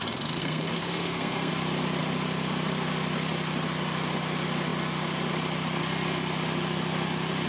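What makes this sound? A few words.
gasoline engine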